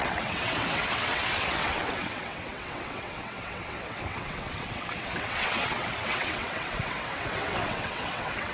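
Sea surf washing and breaking around the shallows, a continuous rushing of water that swells louder about a second in, with a brief louder wash of water a little before six seconds.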